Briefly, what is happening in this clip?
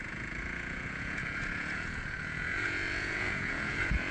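Kawasaki KX250F four-stroke single-cylinder motocross engine heard from an onboard camera while riding.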